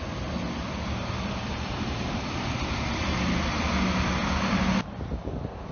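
A truck's engine and tyres pass close by, building to a peak with a low steady hum, then cut off abruptly about four and a half seconds in. After that comes quieter street traffic noise.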